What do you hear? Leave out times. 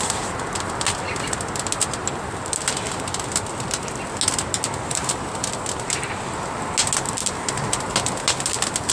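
Wood campfire crackling, with irregular sharp pops and snaps, some much louder than others.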